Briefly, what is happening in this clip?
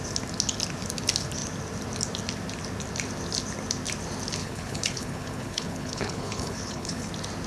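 Pomeranian licking and nibbling at its own paw: faint, irregular wet clicks and smacks.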